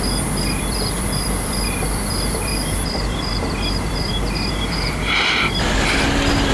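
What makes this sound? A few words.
cricket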